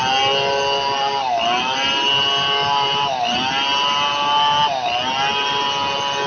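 Large home-built two-stroke chainsaw modelled on the Stihl 070 running at full throttle while rip-cutting a medang log lengthwise. Its engine pitch sags briefly under load three times, about every second and three quarters, and recovers each time.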